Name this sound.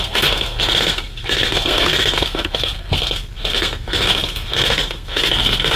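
airsoft gun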